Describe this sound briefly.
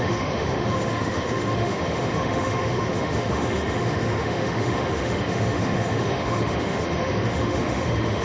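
A hydraulic metal-chip briquetting press running.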